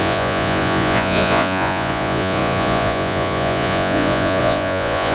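Plastic-flake colour sorting machine running: a steady mechanical hum and hiss with scattered small clicks, and a brief loud knock near the end.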